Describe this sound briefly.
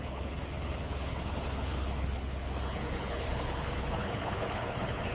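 Road traffic: a heavy motor vehicle's engine rumble grows louder and revs up as it passes. After a sudden cut, a pneumatic-tyred road roller's engine runs steadily close by on fresh asphalt.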